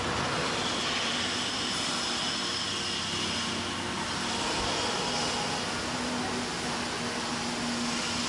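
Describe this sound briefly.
Steady factory background noise: a mechanical drone with a low hum and a faint high whine running throughout.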